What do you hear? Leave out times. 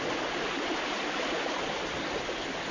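Shallow forest stream running over rocks: a steady rush of water.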